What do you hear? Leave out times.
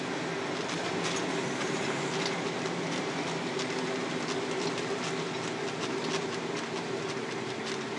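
Heavy truck driving, heard from inside the cab.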